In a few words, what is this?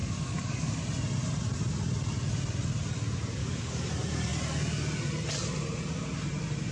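engine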